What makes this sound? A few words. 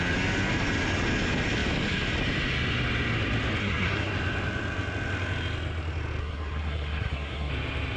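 snowmobile engine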